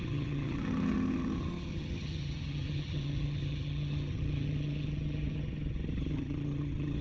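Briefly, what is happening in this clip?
Beta 500 dual-sport motorcycle's single-cylinder four-stroke engine running through a new FMF 4.1 muffler while riding a dirt road, its pitch rising and falling several times as the throttle is worked.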